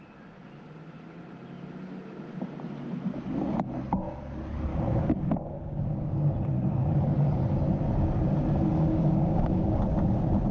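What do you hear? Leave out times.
Wind and tyre noise from a bicycle ride on a paved road, heard on the bike-mounted camera's microphone.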